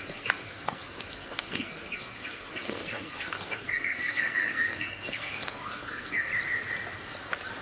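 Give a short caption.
Forest ambience.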